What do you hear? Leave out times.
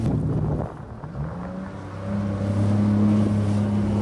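A jet ski's engine running at speed, with the rush of wind and spray over the water.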